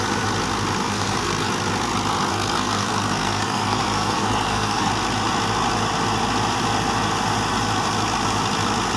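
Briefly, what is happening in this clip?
Fiat 640 tractor's diesel engine running steadily while powering a wheat thresher, the engine and thresher blending into one continuous machine noise.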